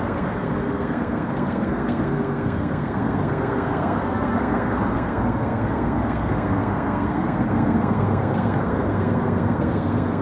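Steady city traffic noise with a low hum, and a few faint clicks scattered through it.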